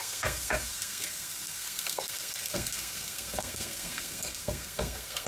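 Sliced bratwurst sizzling in a frying pan, with a few sharp knocks and scrapes as wooden spoons push the slices out of the pan into a pot of stew.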